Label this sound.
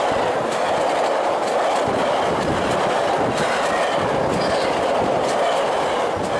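commuter train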